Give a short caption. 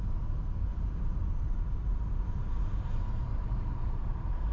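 Car driving along a road, heard from inside the car: steady low engine and road rumble, with a thin steady whine throughout.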